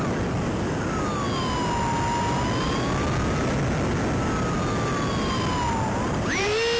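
Ducted fan of a cardboard model plane, heard close up from its on-board camera over a steady rush of air. Its whine drops sharply in pitch as the fan slows, wavers low for several seconds, then climbs sharply back up as the fan speeds up near the end.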